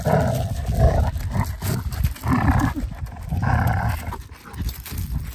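Two dogs, a golden retriever and a smaller dark dog, growling in play as they tug on a rope toy. The growls come in about three rough bursts and die down near the end.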